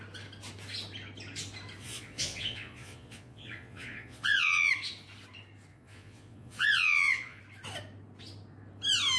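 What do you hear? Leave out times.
Alexandrine parakeet squawking: a string of loud, harsh calls, each sweeping downward in pitch, about a dozen in all, some coming in quick pairs.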